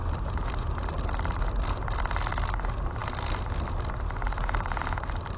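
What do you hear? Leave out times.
Car driving on an unpaved gravel road, heard from inside the cabin: a low tyre and road rumble with the crackle of loose stones under the tyres and against the underbody.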